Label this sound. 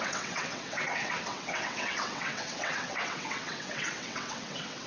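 dog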